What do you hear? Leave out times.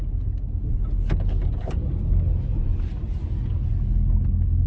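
Car engine and road noise heard from inside the cabin while driving slowly. The low drone swells several times as the car speeds up and slows, with a few scattered clicks.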